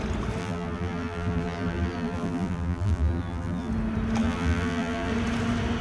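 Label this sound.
duck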